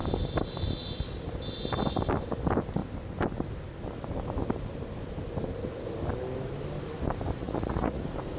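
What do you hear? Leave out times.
Wind buffeting the microphone and road and traffic noise while riding a fixed-gear bike among passing motor vehicles, with frequent short knocks from bumps in the road.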